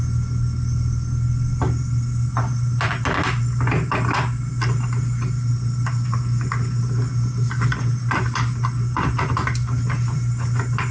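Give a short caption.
Air compressor running with a steady low hum, which the compressor's automatic bleed keeps going, under scattered clicks and knocks of metal engine parts being handled and pressed into place by hand.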